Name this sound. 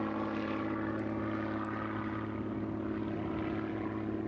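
airplane engine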